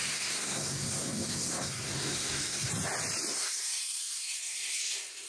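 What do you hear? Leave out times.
Compressed-air blow gun hissing steadily as it blows sanding dust off a freshly sanded car hood before paint.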